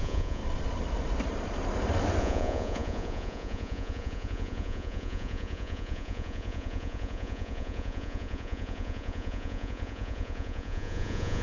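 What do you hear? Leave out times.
Kawasaki Z400 parallel-twin motorcycle under way, its engine note rising as it accelerates, mixed with wind noise.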